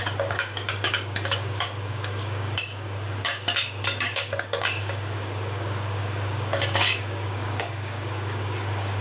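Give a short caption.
Mixer-grinder jar knocking and tapping against the rim of an aluminium pot in quick clusters of clicks as ground rice is shaken out of it.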